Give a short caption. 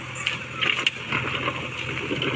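JCB 3DX backhoe loader's diesel engine running steadily as the backhoe arm digs, with scattered sharp knocks and clatter from the bucket working through rocks and stony earth.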